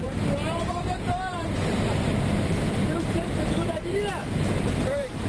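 Steady drone of a skydiving jump plane's engine and rushing air inside the cabin, with people talking loudly over it.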